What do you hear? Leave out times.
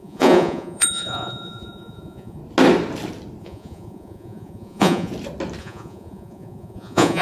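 A partly filled plastic water bottle being flipped and landing or toppling on a table.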